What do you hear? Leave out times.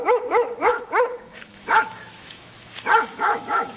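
Large white dogs barking.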